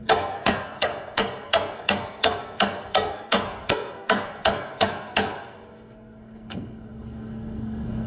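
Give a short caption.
Hammer repeatedly striking the plunger of a metal grease-zerk rejuvenator tool on a plugged grease fitting, each blow ringing.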